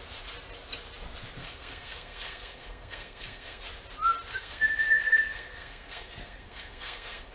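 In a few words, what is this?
whistling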